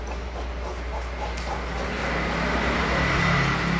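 Workshop car lift's motor running: a steady mechanical whir with a hiss that grows louder over the last two seconds.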